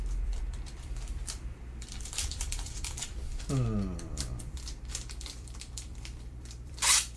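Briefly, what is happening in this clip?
Handling noise from trading cards, plastic card holders and boxes on a desk: rustling, clicking and tapping.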